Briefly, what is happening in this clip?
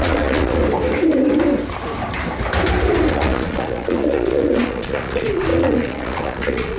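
A flock of Iraqi domestic pigeons cooing, many short coos overlapping without a break, with scattered sharp taps of beaks pecking at feed on concrete.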